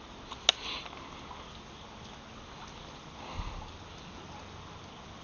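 Steady creek ambience with a sharp click under a second in and a dull knock a few seconds later.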